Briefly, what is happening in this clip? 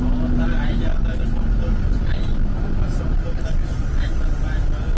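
Steady low rumble of a moving coach bus, heard from inside the cabin, with indistinct voices over it.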